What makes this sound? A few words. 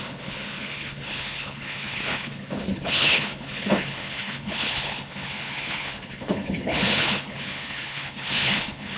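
breathing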